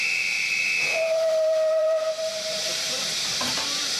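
A shrill high whistle for about a second, then a narrow-gauge steam locomotive's whistle sounding one steady note for about two seconds, over the steady hiss of escaping steam.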